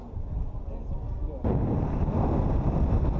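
A low background rumble, then, a little under one and a half seconds in, a sudden switch to loud, steady wind rush buffeting the microphone of an onboard camera on a motorcycle riding at speed.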